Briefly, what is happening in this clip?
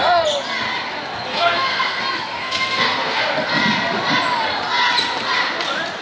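Basketball being dribbled on a hardwood gym floor during live play, a run of irregular bounces, over the chatter of the crowd in a large echoing gymnasium.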